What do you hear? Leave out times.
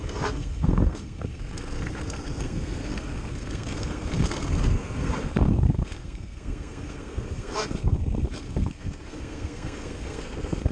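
Mountain bike descending a dirt jump line: wind buffeting the microphone and tyres rumbling over packed dirt, with several loud thumps and rattles from the bike as it lands jumps and rolls through berms.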